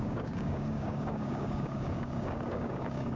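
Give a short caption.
Honda CB190R motorcycle's single-cylinder engine running steadily while riding, with wind noise on the microphone.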